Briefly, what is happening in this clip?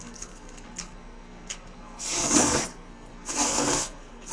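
Tomato spaghetti slurped off chopsticks.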